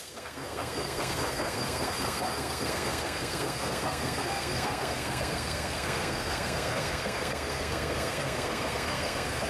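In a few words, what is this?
steam locomotive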